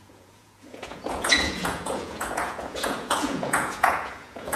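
Table tennis rally: the plastic ball clicking sharply off the rubber bats and the table in quick alternation, a few hits a second, starting about a second in after a short hush.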